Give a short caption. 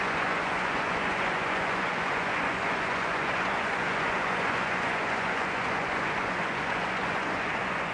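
Theatre audience applauding steadily.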